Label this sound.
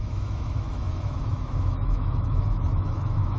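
car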